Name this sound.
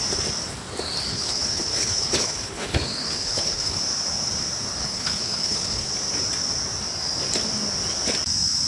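insect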